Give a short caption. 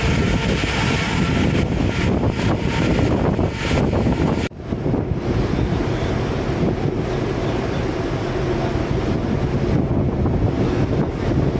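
Wind buffeting the microphone on the open deck of a cruise ferry, over a steady low rumble from the ship. The sound breaks off and changes abruptly a few times.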